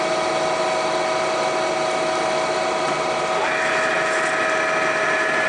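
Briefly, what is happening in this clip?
Vertical boring mill running with a steady gear whine as its chuck turns a Nylatron tube and the boring bar cuts the bushing's bore.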